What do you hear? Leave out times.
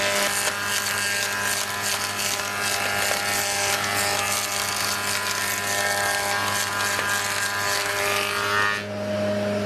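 A few metal clinks and knocks as tooling is fitted on a spindle moulder.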